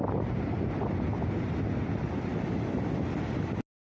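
Wind buffeting the microphone over the steady wash of sea surf on a beach. It cuts off abruptly near the end.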